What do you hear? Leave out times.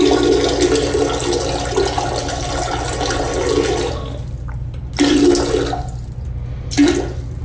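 Toilet flushing.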